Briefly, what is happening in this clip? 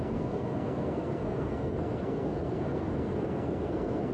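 Steady running noise of a New York City subway car in motion, heard from inside the car.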